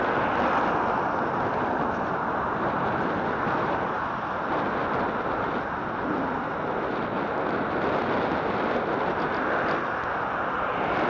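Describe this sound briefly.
Wind rushing over the microphone of a camera on a moving bicycle.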